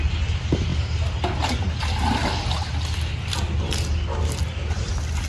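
Water splashing and trickling as a cow's hindquarters are washed down with lukewarm water from a jug, with a few short knocks of handling, over a steady low hum.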